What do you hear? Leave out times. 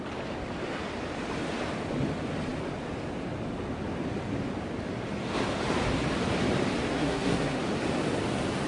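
Wind blowing on the microphone.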